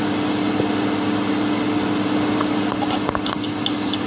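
A steady machine hum in the background, with three sharp clicks a little after two and a half seconds in as the compression tester's hose and fitting are handled.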